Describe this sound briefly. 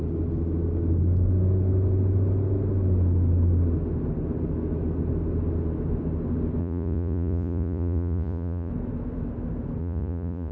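Car driving.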